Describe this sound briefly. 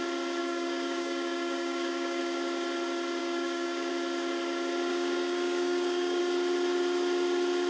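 Cooling fans on an Antminer S9 hashboard test bench running: a steady whine of several tones over the hiss of moving air.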